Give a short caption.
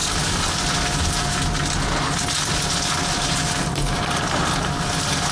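Bare hands squeezing and crushing handfuls of crunchy reformed gym chalk, a dense continuous crackle of chalk pieces crumbling into powder.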